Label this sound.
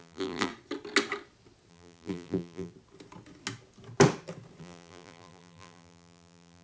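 plastic tank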